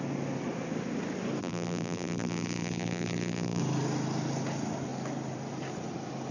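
A motorcycle passing close by on a city street: its engine hum and road noise swell about three seconds in and fade away, over steady traffic noise.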